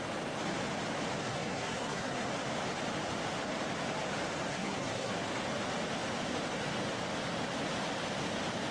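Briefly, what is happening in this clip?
Gullfoss, a large two-tier waterfall, giving a steady, unbroken rush of falling water.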